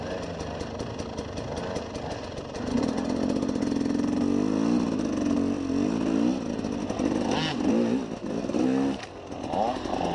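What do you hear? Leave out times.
KTM enduro motorcycle engine revving up and down again and again under load as the bike works up a steep rocky climb, with a few brief knocks.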